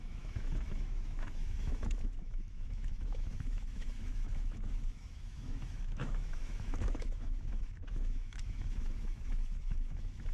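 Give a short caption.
Mountain bike descending a dirt trail at speed: a steady rumble of wind buffeting the microphone and tyres on dirt, with frequent short knocks and rattles from the bike over rough ground.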